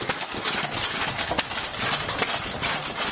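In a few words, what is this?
stationary engine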